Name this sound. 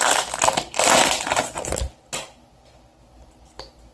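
booster pack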